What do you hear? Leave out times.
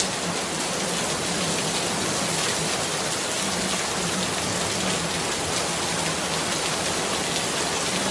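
Steady rain falling: an even hiss of drops with a few sharper drop ticks, and a faint low hum that comes and goes beneath it.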